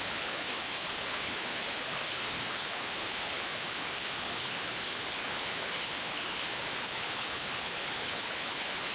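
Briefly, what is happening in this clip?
Steady rushing wind noise from airflow over a camera mounted outside a jet aircraft in flight: an even hiss, strongest in the high range, with no change in level.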